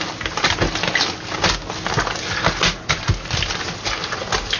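Hands kneading and pulling apart a large mass of slime mixed with bead-filled floam: irregular wet squishes and crackles, with one sharper pop about three seconds in.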